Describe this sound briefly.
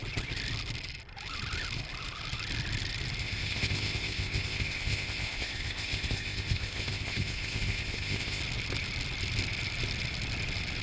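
Small electric RC buggy's motor and drivetrain whining steadily under throttle, with rumble and rattle from rough dirt and gravel, picked up by a camera riding on the car.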